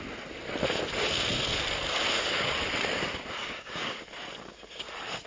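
Skis sliding and scraping over wind-packed off-piste snow, with wind on the microphone; a sharp knock about a second in, and the sliding grows fainter after about three and a half seconds.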